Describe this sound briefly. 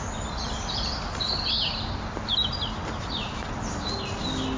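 Wild birds chirping and singing, many short calls overlapping, over a low steady rumble.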